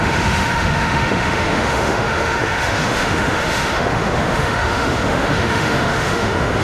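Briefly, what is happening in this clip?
Delta Connection Bombardier CRJ-900's twin rear-mounted General Electric CF34 turbofans running at low power, a steady jet whine over a low rumble, as the jet moves along the runway close by.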